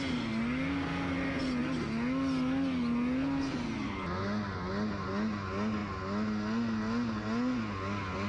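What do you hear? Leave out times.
2021 Ski-Doo turbo snowmobile's two-stroke engine revving under load in deep powder.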